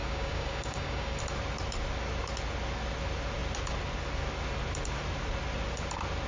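Scattered clicks of a computer mouse and keyboard, about a dozen sharp clicks, often in quick pairs, over a faint steady hum.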